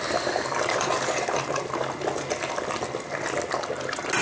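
Thick chicken curry simmering and bubbling in a stainless steel pot, its gravy reduced to the point of sticking to the pot: a sign it is ready. A few sharp knocks near the end, like the spoon striking the pot.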